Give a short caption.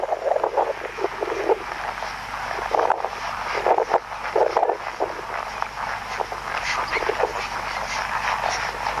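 Audio of a horseback ride played back through a phone's small speaker: a muffled, uneven rushing noise with irregular thuds, thin in the bass.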